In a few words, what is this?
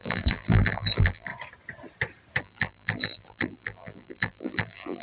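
dog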